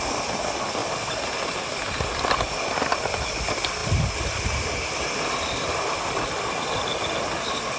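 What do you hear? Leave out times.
Ride-on scale model of a K-28 steam locomotive rolling along its track with a riding car, heard from the car: a steady running hiss with the wheels on the rails.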